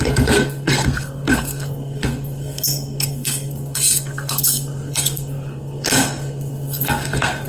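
Knife and fork cutting cooked chicken thighs in a plastic bowl: irregular clicks and taps of the utensils against the bowl, the two loudest about five and a half and seven seconds in.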